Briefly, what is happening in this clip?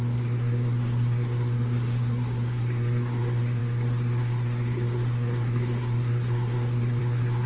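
A steady low hum at one unchanging pitch, with a faint hiss above it.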